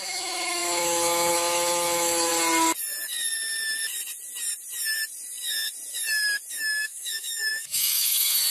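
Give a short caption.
Power grinder grinding the edge of a steel axe blade, in several separate stretches.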